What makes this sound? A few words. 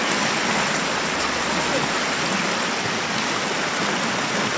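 flowing water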